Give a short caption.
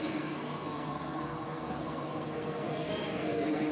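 Motor traffic driving past on a busy road, engines and tyres, with people's voices mixed in and a few short pitched sounds.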